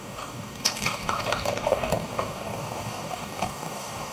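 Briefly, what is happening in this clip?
A metal bottle opener clicking and scraping on a beer bottle's crown cap.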